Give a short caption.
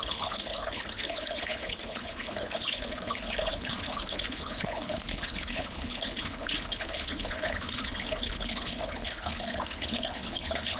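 Aquarium water circulating: a steady trickle and patter of water with many small drips and bubbles.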